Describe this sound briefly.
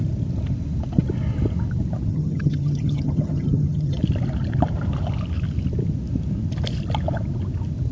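Stand-up paddleboard paddle strokes dipping and dripping in calm seawater, heard through a phone in a waterproof case worn around the neck: a steady muffled low rumble with scattered small clicks and knocks and a few soft splashes.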